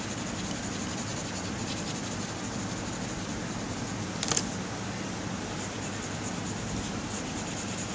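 Pink coloured pencil scratching steadily on paper as it shades in an area with quick back-and-forth strokes. A single short sharp tick comes about halfway through.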